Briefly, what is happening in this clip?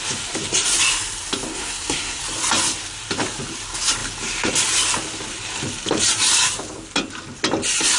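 Chayote and carrot strips sizzling in a hot pan, a steady hiss.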